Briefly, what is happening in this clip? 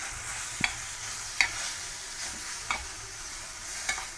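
Boiled, drained Maggi instant noodles sizzling in hot oil and spices in a metal pan.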